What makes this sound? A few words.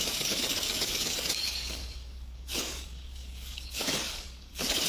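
plastic cat toy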